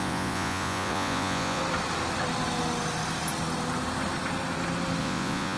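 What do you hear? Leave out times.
Kobelco excavator's diesel engine running steadily under load while the hydraulics swing the boom out and lower the bucket into the pond mud.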